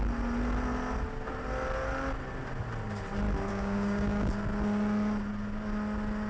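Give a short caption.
Racing car engine at full effort on track.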